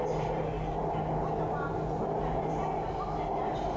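Bangkok MRT metro train running, heard from inside the carriage: a steady rumble of wheels on the track with a constant low hum.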